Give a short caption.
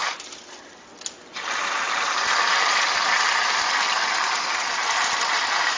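Aerosol foam can spraying in two long hissing, sputtering bursts.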